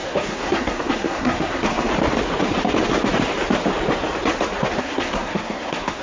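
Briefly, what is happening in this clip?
Electric commuter train running along the track, heard from inside the carriage: a steady rolling rumble with many quick, irregular clicks and rattles of the wheels and carriage.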